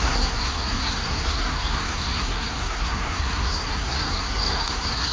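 Birds chirping again and again in short, high, slightly falling notes, over a steady low rumble of outdoor noise.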